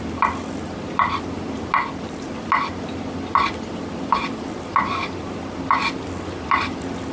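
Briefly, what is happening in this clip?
Vegetable knife chopping soft boiled sweet potatoes into sticks on a wooden cutting board.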